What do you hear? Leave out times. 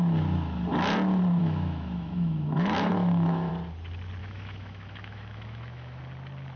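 Ram TRX's supercharged 6.2-litre V8 through a custom dual exhaust with valves.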